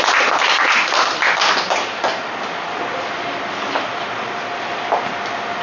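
A small group of people clapping, dying away about two seconds in. After it a steady hum remains, with a couple of faint clicks.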